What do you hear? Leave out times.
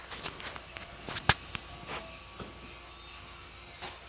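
Bernedoodle puppy's claws clicking and scrabbling on a ceramic tile floor in scattered light taps.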